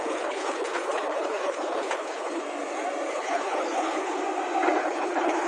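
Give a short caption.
JCB tracked excavator's diesel engine running steadily under work as the machine swings and digs.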